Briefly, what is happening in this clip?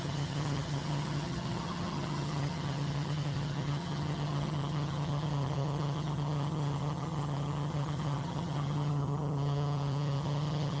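Pitts aerobatic biplane's piston engine and propeller running at high power, a steady loud drone with rushing air over the wing.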